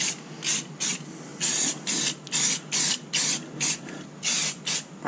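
Aerosol spray paint can sprayed in short quick bursts, about three a second, with brief pauses between runs, laying down a camouflage pattern.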